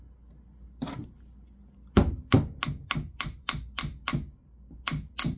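Two Stanley steel claw hammers struck face to face, flattening a paperclip pinched between them: sharp metallic clinks, one about a second in, then a quick run of about nine at roughly four a second, and two more near the end.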